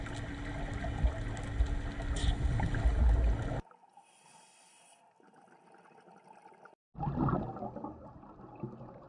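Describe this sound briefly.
Underwater ambience picked up by the camera: a steady hiss and low rumble of water with gurgling.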